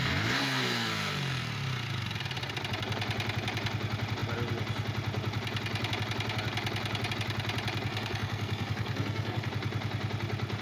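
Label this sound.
motorcycle engine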